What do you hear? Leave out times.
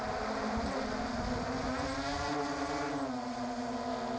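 MJX Bugs 3 quadcopter's brushless motors and propellers whining, heard from its onboard camera.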